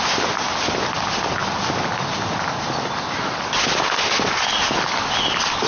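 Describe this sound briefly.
Footsteps of a man walking in boots along a stone path and across grass, with small birds chirping. The background changes abruptly a few times as one shot gives way to the next.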